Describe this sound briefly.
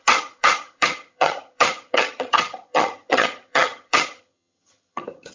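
Hammer blows driving a rusted bolt out of the radius-arm bracket on a classic Austin Mini rear subframe, metal on metal.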